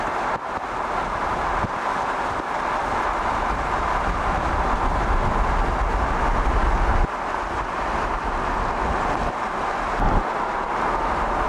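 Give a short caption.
Car driving at speed.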